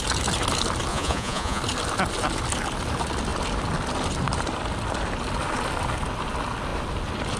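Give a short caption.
Mountain bike riding a loose trail: wind rushing over the action-camera microphone and tyres rumbling over the ground, with occasional sharp clicks and rattles from the bike.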